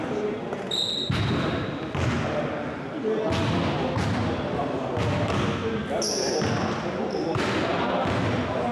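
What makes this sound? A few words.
basketball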